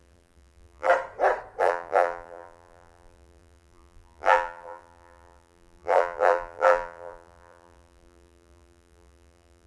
2016-08-01-2h02 du matin: un chien hurle, en continu, durant des heures, chaque nuit, c'est une chienne berger allemand.
C'est marrant non? à forte dose c'est un des problèmes sanitaires majeurs de la Réunion (en plus des hélicos le matin)
1 August, ~02:00